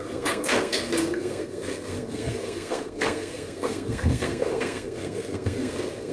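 Whiteboard duster wiped across a whiteboard in a series of short rubbing strokes, with a soft knock partway through.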